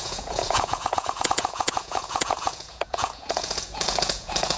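Airsoft electric rifles firing on full-auto: a fast string of sharp clicks lasting about two seconds from about half a second in, then shorter bursts near the end.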